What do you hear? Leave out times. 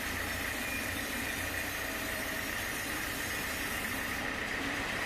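Sawmill machinery running steadily: a constant engine-driven drone with a high whine.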